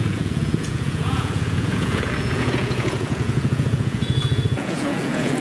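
A motor scooter's small engine running as it rides past, with a rapid low pulsing that grows stronger and then stops abruptly about four and a half seconds in.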